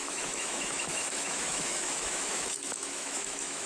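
Steady rain falling, with a few soft strikes of a hoe digging into soil.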